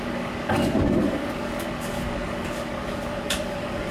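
Objects being handled off-frame: a brief clunk and rattle about a second in, then a single sharp click near the end, over a steady low hum.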